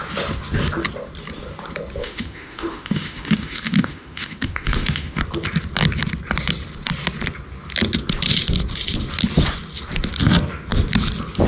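Labrador Retriever puppy chewing and mouthing the GoPro camera right at the microphone, its teeth clicking and scraping on the plastic. The crackling clicks come thick and fast from about four and a half seconds in until near the end.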